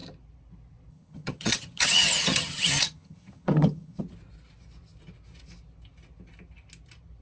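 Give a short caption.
DeWalt cordless drill/driver turning screws in a paper cutter's base.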